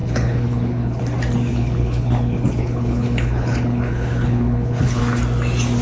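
Close-up eating sounds: chewing and soft mouth noises with light clicks of forks on a plate, over a steady low hum.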